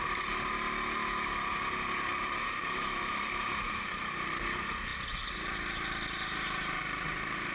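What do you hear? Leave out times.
Go-kart running at speed around a track, its motor pitch rising and falling through the laps.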